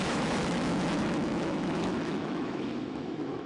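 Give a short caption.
B-1B Lancer's four afterburning turbofan engines at full power as the bomber climbs out overhead after takeoff.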